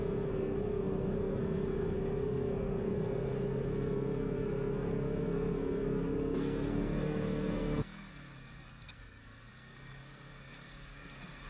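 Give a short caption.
Side-by-side UTV engine running steadily while driving on dirt trails.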